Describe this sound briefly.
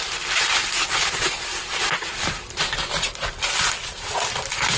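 Plastic bubble wrap crinkling and crackling as it is handled and unwrapped, with irregular sharp crackles throughout.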